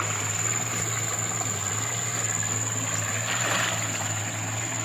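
Steady background with a low hum and a thin high whine, and a brief soft swish of water about three and a half seconds in as a hand dip net is worked in a shallow stream.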